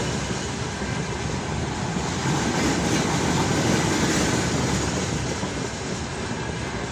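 Open-top gondola freight wagons of a long freight train rolling past close by, their steel wheels running on the rails with a steady loud rumble; the noise eases a little toward the end as the last wagons pass.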